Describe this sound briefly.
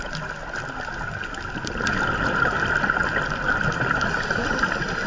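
Underwater scuba diving sound heard through a camera housing: the diver's regulator breathing, a hiss with bubbling and gurgling.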